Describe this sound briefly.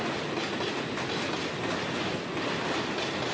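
R68A subway train running on elevated steel track into the station.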